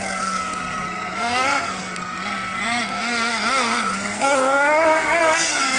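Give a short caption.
Nitro engine of a Hobao Hyper 8.5 1/8-scale RC buggy revving up and down as it is driven over the track, its pitch rising and falling with the throttle.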